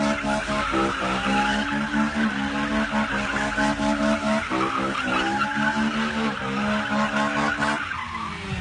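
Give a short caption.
Honda S2000's four-cylinder engine held at high revs while the rear tyres spin and screech through drift donuts, throwing up heavy smoke.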